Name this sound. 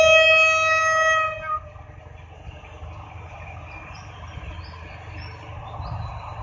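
train horn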